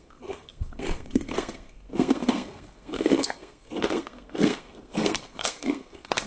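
Crunchy baked cheddar cheese crisps being chewed, a crunch about every half second. A foil-lined snack bag crinkles as it is handled.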